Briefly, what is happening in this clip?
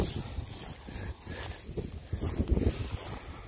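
Wind buffeting the microphone in uneven low rumbles that rise and fall throughout, with handling noise from the moving phone.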